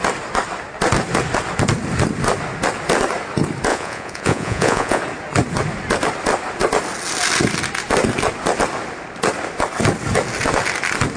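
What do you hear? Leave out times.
Aerial fireworks going off in quick succession: a dense, unbroken string of bangs and pops from bursting shells, many overlapping.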